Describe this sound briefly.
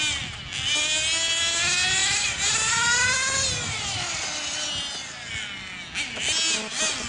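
Radio-controlled racing motorcycle's motor buzzing at high revs, its pitch rising and falling over and over as it accelerates and slows through the corners.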